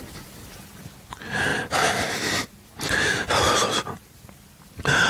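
A frightened man's heavy, shaky breathing: several audible breaths in and out after a scare, with a short sharp click about three seconds in.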